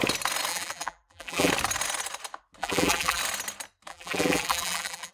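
Recoil starter of an Echo CS-3000 top-handle chainsaw pulled four times, about a second each, the two-stroke engine spinning over with a fast ratcheting whir without firing, its spark plug out. The cranking sounds good, the cylinder freshly lubricated with penetrating oil.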